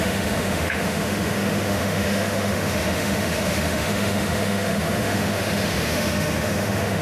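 Steak frying in a pan, a steady sizzle over a constant low hum.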